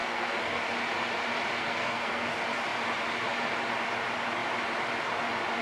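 Steady background hiss with a faint constant hum and no distinct events.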